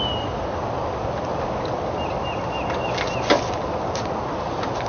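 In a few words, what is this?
plastic clip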